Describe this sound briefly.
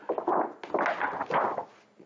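Pages of a large paperback picture book being turned.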